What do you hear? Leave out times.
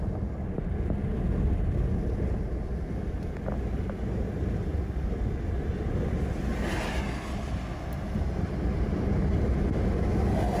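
Steady low rumble of storm wind on the microphone.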